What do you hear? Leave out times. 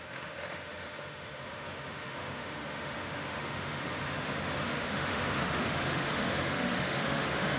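John Deere farm-stock pulling tractor's diesel engine at full throttle under load, its pitch sinking steadily as the weight sled bogs it down.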